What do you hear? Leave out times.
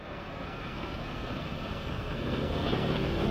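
Motorcycle engine running steadily at cruising speed, with road and wind noise.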